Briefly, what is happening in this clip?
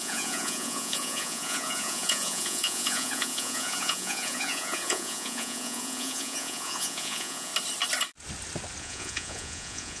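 Sliced onions frying in oil in a nonstick pan: a soft, faint sizzle with scattered sharp clicks of a spatula stirring against the pan.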